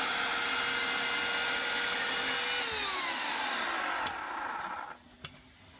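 Titan electric chainsaw running at full speed through a wooden plank, then released about two and a half seconds in and winding down with a falling whine, stopping about four and a half seconds in. A couple of light knocks follow near the end.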